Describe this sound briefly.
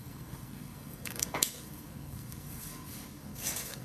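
Out-of-shot handling of felt-tip art markers as one is swapped for another: a few short scraping and rustling noises and two sharp clicks, typical of marker caps snapping off and on, over a low steady room hum.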